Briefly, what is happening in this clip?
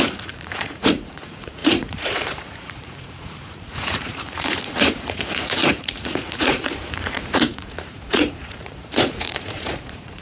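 Hands squeezing, folding and stretching glossy slime studded with small beads: irregular sticky crackling with sharp pops as pockets of air burst.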